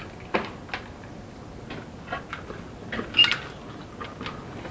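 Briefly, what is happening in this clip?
Irregular light clicks and taps of hands handling fan wires and a cardboard box.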